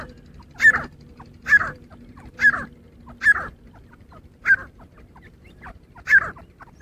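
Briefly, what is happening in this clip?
Grey francolin calling.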